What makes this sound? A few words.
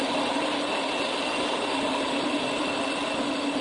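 floor polisher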